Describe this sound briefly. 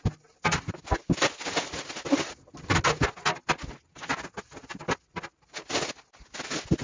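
Unpacking a boxed steel snowplow kit: cardboard flaps and packing rustling and scraping, plastic wrap crinkling, and steel parts knocking as they are handled, in an irregular run of crinkles, scrapes and sharp knocks.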